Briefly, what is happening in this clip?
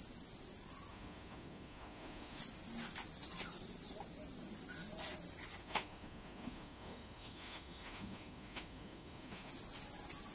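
Steady high-pitched insect chorus, with faint scattered clicks and knocks.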